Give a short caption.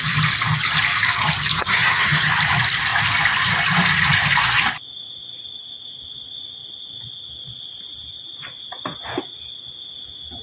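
Water running onto sliced green vegetables in a plastic colander as they are rinsed by hand.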